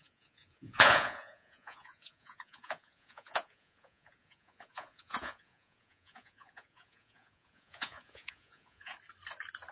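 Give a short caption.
Scattered light clicks and knocks from a puppy moving about in a wire dog crate.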